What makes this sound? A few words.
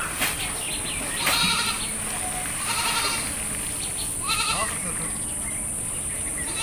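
animal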